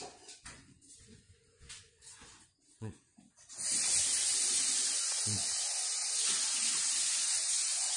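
Kitchen faucet running cold water into a glass measuring cup in a stainless steel sink, a steady hiss that starts about halfway through. Before it, a few light knocks and handling clatters.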